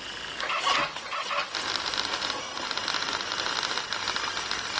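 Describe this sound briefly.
RepRap 3D printer of the OrdBot type printing: its stepper motors whine and buzz as the print head and bed move, and the pitch shifts with each change of move.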